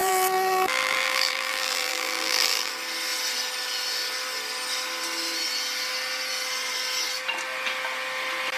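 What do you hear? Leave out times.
Jointer running with a steady whine as a board is pushed across its cutterhead, planing the wood.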